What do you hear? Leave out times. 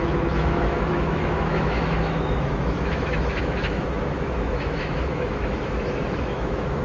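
Steady low rumble of distant road traffic.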